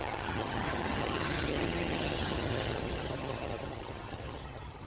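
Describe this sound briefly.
A motor vehicle passing close by on the street.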